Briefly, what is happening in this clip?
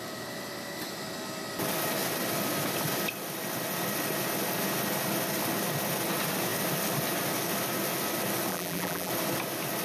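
Scania concrete mixer lorry's engine and mixing machinery running steadily, with a steady mechanical whine over the engine noise.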